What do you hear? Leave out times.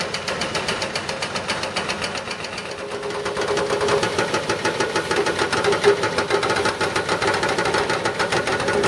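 Two excavator-mounted hydraulic breakers pounding on concrete pavement, a rapid, continuous hammering that eases off briefly a few times, breaking up the road surface.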